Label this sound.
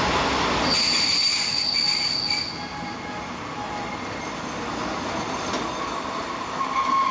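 train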